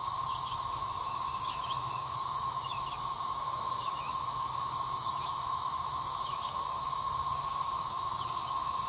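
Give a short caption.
Chorus of 13-year periodical cicadas, which the uploader takes for Brood XXIII: a steady, unbroken drone at one pitch with a fainter high hiss above it. Short bird chirps come through now and then.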